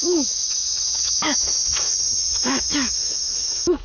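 A high, steady insect drone fills the forest air, with a few short, arching "wa" calls from a boy's voice over it. Near the end the drone cuts off abruptly and a louder "wa" call follows.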